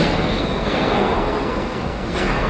hardware wholesale U Pergamonky
one of the last wholesale iron factory hall in Prague.